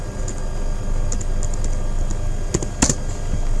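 Typing on a computer keyboard: a few scattered keystroke clicks, the sharpest about three seconds in.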